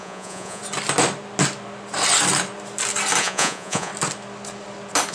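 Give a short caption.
Metal parts and magnetic clamps being lifted off and set down on a steel welding table: irregular clanks, clicks and knocks, over a steady low hum.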